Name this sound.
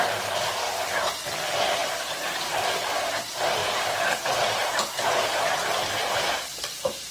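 immersion blender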